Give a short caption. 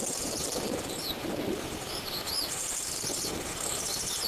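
Bird chirps: short, high-pitched bursts several times, over a faint low rustle.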